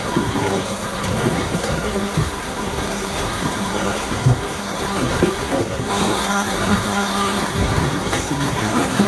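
Steady electrical buzz with many evenly spaced overtones, over a low murmur of audience chatter in a lecture hall; the buzz dips briefly about five and a half seconds in.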